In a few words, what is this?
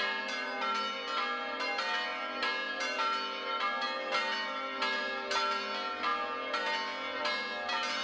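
church bell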